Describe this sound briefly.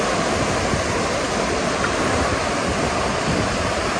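Sea waves washing onto a beach.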